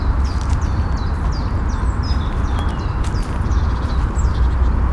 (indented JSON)
{
  "title": "drava areas, melje - intimate squeakers",
  "date": "2015-03-29 13:10:00",
  "latitude": "46.55",
  "longitude": "15.69",
  "timezone": "Europe/Ljubljana"
}